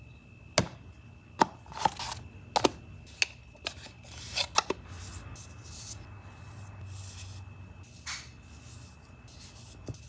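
Photocards being handled and slid into thin clear plastic sleeves: a run of sharp taps and short crinkly plastic rustles in the first half, then softer rustling with a couple of single taps.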